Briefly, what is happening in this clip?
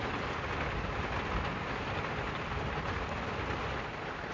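Heavy rain falling hard on the roof of a camper van, heard from inside as a steady hiss with no break.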